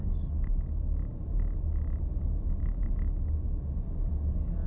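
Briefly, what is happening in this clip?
Steady low rumble of a car driving, with road and engine noise.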